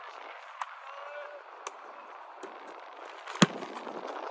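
Distant football players calling out over open-air pitch ambience, with a few faint knocks and one loud, sharp thud about three and a half seconds in.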